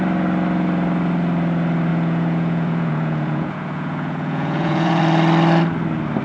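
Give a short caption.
1993 Chevrolet Corvette's V8 engine and exhaust heard from inside the cabin, pulling up through the revs.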